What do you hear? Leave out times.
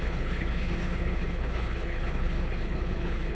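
A steady, unchanging low engine rumble with a faint even hum above it.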